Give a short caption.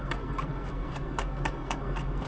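A tarot deck being shuffled by hand.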